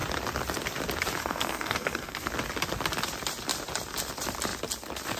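Steady rain falling on orchard foliage: a constant hiss with many close, crisp drop ticks.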